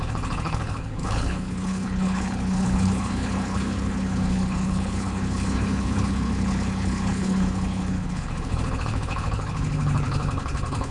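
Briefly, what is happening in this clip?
Freshly overhauled Detroit Diesel 2-71, a two-cylinder two-stroke diesel, running while its revs are raised and lowered several times by hand at the throttle.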